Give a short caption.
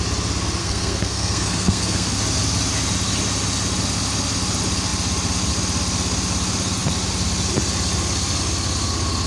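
2010 Chevrolet Impala's 3.5-litre V6 idling steadily.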